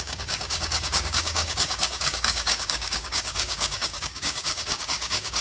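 A whole nutmeg being grated on a small metal hand grater: a rapid, even rasping scrape at about five strokes a second.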